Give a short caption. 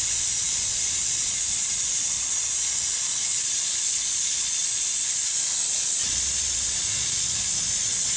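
A hand file rubbing back and forth in repeated strokes against the rusty metal housing of an old Makita groove cutter.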